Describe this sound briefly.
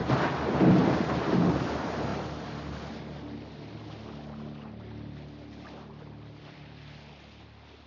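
Film soundtrack.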